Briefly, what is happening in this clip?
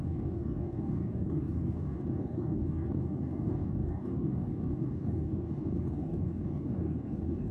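Steady low rumble inside a jet airliner's cabin in flight: engine and airflow noise heard at a window seat, holding the same level throughout.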